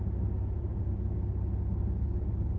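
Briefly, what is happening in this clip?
Steady low drone of a Pontiac Grand Prix cruising at constant speed, heard from inside the cabin: engine hum mixed with tyre and road noise, with no change in pitch.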